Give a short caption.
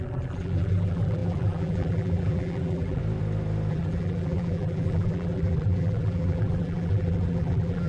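Ford Fiesta ST rally car's engine pulling away hard from a standing start, its pitch climbing steeply and breaking at each gear change. Further on the revs rise and fall repeatedly as the car brakes and accelerates along the stage.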